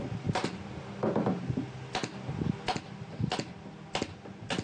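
Pneumatic brad nailer firing nails into a wooden cabinet: about seven sharp shots, roughly one every two-thirds of a second.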